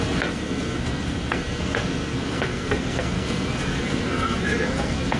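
Chef's knife chopping tomato on a plastic cutting board: about seven sharp, irregular taps as the blade strikes the board, over a steady background hum.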